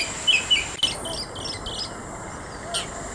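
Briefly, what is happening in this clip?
Oriental magpie-robin singing.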